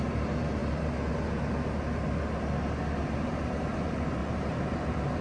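Grove RT530E-2 rough-terrain crane's diesel engine running steadily with a low hum.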